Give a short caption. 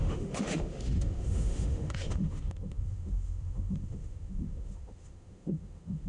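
Wind buffeting the microphone on an open boat deck.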